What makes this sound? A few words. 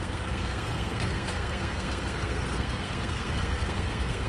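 pouring water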